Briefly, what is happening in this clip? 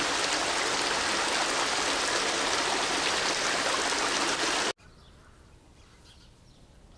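Waterfall rushing, a dense steady roar of falling water that shifts slightly in tone as the shots change.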